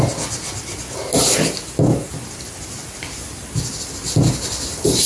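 Pencil strokes on drawing paper: several short, faint scratches.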